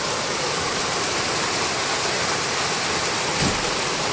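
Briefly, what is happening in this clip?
Steady rain falling on trees and ground, an even hiss with no let-up.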